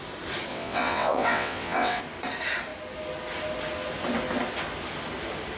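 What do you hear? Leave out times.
Capsicum and mixed vegetables being stir-fried in a metal wok.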